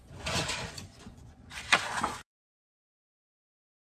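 Paper being handled and slid about on a cutting mat, then a single sharp knock just before the two-second mark and a little more rustling. After that the sound cuts off abruptly to dead silence.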